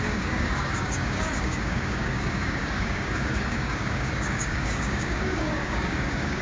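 Wooden scratcher stick scratching across the black coating of a scratch board in short strokes, heard as intermittent dry scratching over a steady low hiss.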